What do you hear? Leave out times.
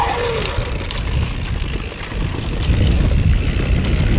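Mountain bike rolling down a grassy, bumpy trail: a steady rumble of tyres and wind on the microphone, with the bike rattling and clicking over the ground.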